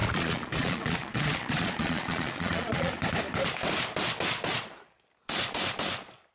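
Automatic gunfire: a long rapid burst, about eight to ten shots a second, lasting close to five seconds, then a second short burst about a second later.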